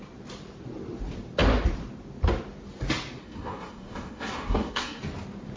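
A scattered series of short knocks and clacks, about eight of them, the loudest about one and a half seconds in.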